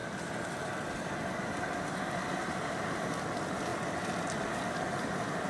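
Steady roar of a propane burner firing under a large crawfish boil pot of seasoned water.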